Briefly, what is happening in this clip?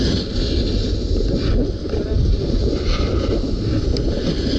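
Wind rushing and buffeting over the microphone of a camera moving downhill, with the hiss and scrape of snowboard edges carving over packed snow coming in irregular surges.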